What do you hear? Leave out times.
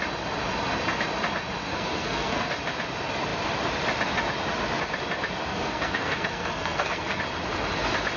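Freight cars of a passing train, covered hoppers and tank cars, rolling by: a steady rumble and clatter of wheels on the rails, with no break.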